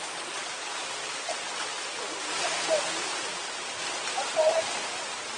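Waterfall pouring and splashing onto rock in a steady rush of falling water, with a few faint, brief voices about two and a half and four and a half seconds in.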